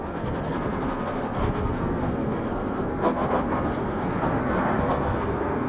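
Pencil scratching across sketchbook paper in continuous drawing strokes, a steady scratchy hiss with a few louder strokes a little past halfway.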